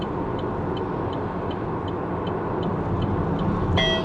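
Steady road and engine noise heard inside a car cruising on a multi-lane highway, with a faint, regular ticking about three times a second.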